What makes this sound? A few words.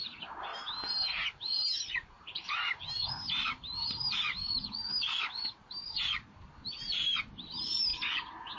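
bird chicks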